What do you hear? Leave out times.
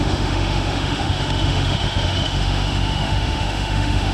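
Kubota MU4501 tractor's four-cylinder diesel engine running steadily under load while puddling a flooded rice paddy on cage wheels.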